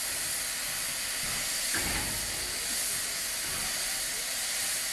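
Steam locomotive letting off steam: a steady, loud hiss with no exhaust beat.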